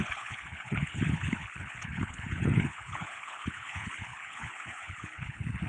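Water splashing and churning as a crowd of netted fish thrash at the surface, a steady patter of splashes with many irregular small slaps.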